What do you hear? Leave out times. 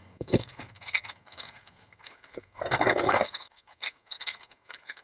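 Cardboard box and foam packaging being handled as a faucet and its supply hoses are packed back in.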